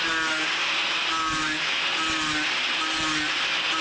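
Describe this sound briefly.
Electric angle grinder running under load as its disc grinds casting flash off the cooling fins of a cast motorcycle cylinder barrel.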